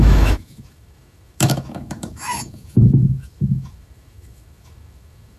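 Mostly near silence, broken by a few faint knocks and clicks, the loudest about two and a half seconds in: a small metal carburetor throttle slide being handled.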